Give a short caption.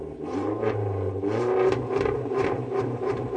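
Volkswagen Golf 6 1.4 turbo four-cylinder engine through a modified valved exhaust (catalytic converter removed, flame arrestor fitted, straight pipe in place of the resonator, dual stainless tip), revved from idle.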